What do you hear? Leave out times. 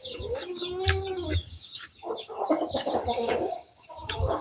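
Chickens clucking and small birds chirping, with the close sounds of someone eating: chewing and a metal spoon clicking against a bowl.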